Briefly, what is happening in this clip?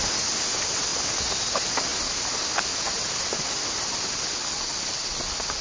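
Steady high-pitched buzzing chorus of forest insects, the jhijhi poka the whole hillside rings with.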